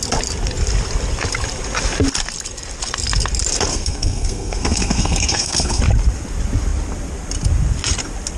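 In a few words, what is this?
ice axe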